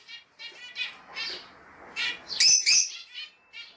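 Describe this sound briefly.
Fischer's lovebirds calling: clusters of sharp, high chirps over stretches of rustling noise.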